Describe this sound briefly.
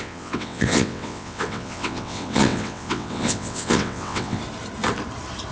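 Utility knife blade cutting and scraping thick old adhesive off a motorhome's roof skin, in a series of irregular short scrapes.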